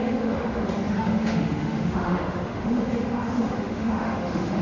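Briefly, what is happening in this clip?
Train station concourse ambience.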